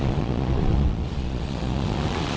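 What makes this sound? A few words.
ocean surf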